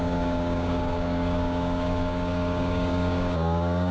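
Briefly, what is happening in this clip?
1974 Vespa Rally 200's two-stroke single-cylinder engine running under way at a steady pitch.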